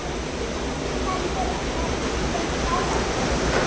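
Steady restaurant background noise: an even hiss of room ambience with faint, indistinct voices in the distance.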